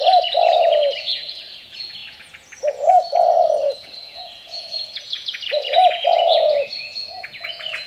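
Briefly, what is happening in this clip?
Birdsong: dense high chirping and trilling.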